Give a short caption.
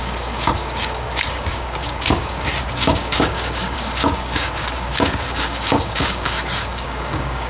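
Kitchen knife slicing a rolled seaweed gimbap on a wooden cutting board.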